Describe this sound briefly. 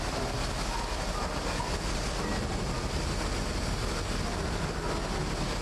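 Theme-park disaster effects: steady rain and rushing-water noise with gas flame bursts.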